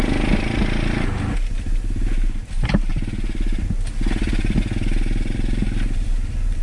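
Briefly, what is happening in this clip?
Dirt bike engine running under way.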